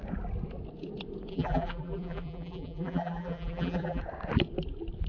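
Water sloshing and bubbling around a camera held just under the surface, with a low rumble and many scattered sharp clicks and crackles.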